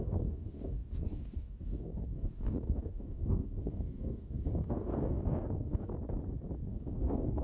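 Wind buffeting the microphone, a low rumble that rises and falls in gusts.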